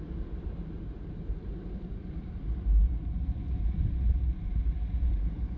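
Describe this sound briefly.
Drift trike coasting fast down a wet road: a steady rush of wind and road rumble from the wheels, with no engine.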